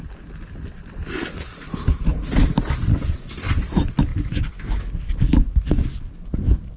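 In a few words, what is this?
handling noise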